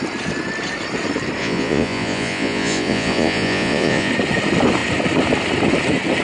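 Wind buffeting the microphone of a handlebar-mounted camera while riding. It grows steadily louder as the speed builds, with a faint whine slowly rising in pitch.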